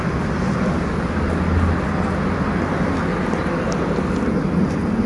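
Steady outdoor background noise with a low hum underneath and no distinct events.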